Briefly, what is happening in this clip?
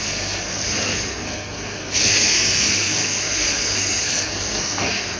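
Laser cutting machine cutting sheet metal: a loud hiss from the gas jet at the cutting head.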